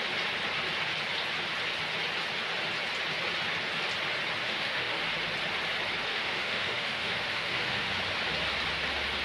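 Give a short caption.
Heavy rain pouring steadily onto flooded pavement and ground, an even, unbroken hiss.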